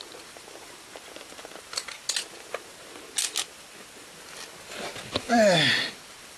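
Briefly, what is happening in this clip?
Scattered sharp clicks and knocks of via ferrata carabiners and climbing gear against the steel cable and rock, about a dozen.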